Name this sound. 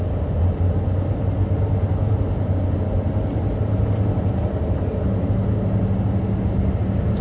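engine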